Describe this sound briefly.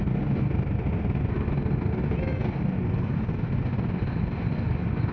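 Steady engine and road noise heard from inside a moving vehicle: an even, low hum with no breaks.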